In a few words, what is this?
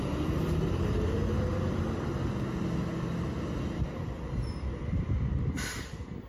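garbage truck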